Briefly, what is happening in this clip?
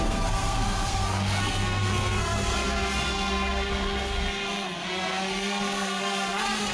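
DJI Mavic Air quadcopter's propellers buzzing in flight.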